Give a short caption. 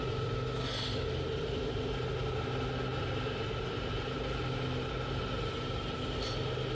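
A running machine hums steadily.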